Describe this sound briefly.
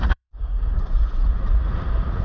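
Wind rumbling on an action camera's microphone over the wash of water around a stand-up paddleboard.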